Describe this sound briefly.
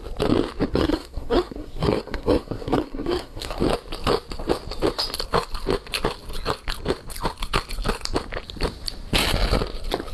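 Close-miked crunching and chewing of a mouthful of frozen passion fruit ice: a fast, continuous stream of icy crunches.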